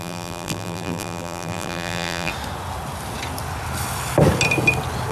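Grill fire under grease-basted beaver meat crackling with a low hiss and a few scattered small pops, then a single sharp clank about four seconds in as a metal utensil knocks against the grill, followed by a few lighter clicks.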